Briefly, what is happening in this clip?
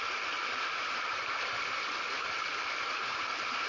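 Steady rushing of river rapids: even, unbroken white water.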